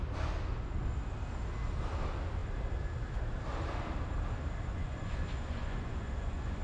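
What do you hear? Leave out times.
City street traffic with a steady low rumble. A few brief, sharper sounds stand out here and there.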